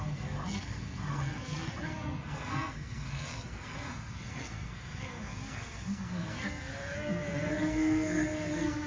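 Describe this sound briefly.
Indistinct voices over a steady low rumble.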